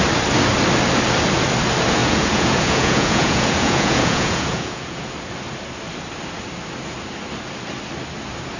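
Waterfall plunging onto rocks: a steady, even rush of falling water. A little under halfway through it drops suddenly to a softer, duller rush and stays there.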